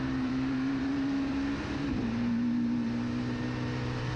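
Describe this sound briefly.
Volvo S40 TWR Super Touring race car's five-cylinder engine under hard load, heard from inside the cockpit.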